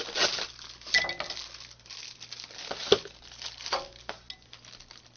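Plastic packaging crinkling, with several sharp clicks and clinks of small hard plastic and metal parts as a Big Bang Pegasis Beyblade is unpacked. The loudest click comes about two and a half seconds in.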